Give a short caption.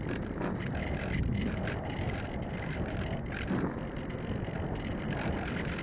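Airflow rushing past a keychain camera mounted on a discus-launch glider in flight: steady wind noise with a rapid rattle of small clicks from the camera and airframe.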